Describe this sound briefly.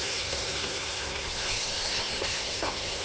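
Minced meat frying with a faint sizzle in a small saucepan, stirred with a plastic spatula that taps and scrapes against the pan a few times.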